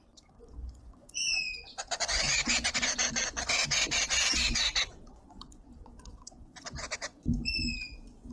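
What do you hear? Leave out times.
Arrow-marked babblers calling.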